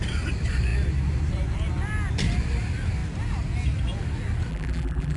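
Low, uneven rumbling outdoor noise on a phone microphone, with faint distant voices and a single sharp click about two seconds in.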